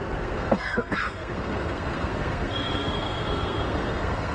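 Motorcycle engine idling under steady city traffic noise, picked up by a chest-mounted GoPro's built-in microphone. A few short gliding squeaks come about a second in, and a thin high steady tone sounds for about a second near the middle.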